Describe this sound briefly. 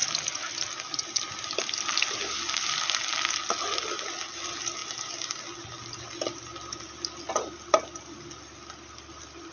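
Chopped onions hitting hot oil in an aluminium kadai and sizzling, the hiss starting suddenly and slowly settling as they fry toward light golden brown.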